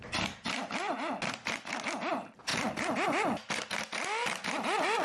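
Impact gun undoing bolts on the engine's cylinder head through a long socket extension. It runs in repeated short bursts of rapid hammering, and its pitch rises and falls with each burst.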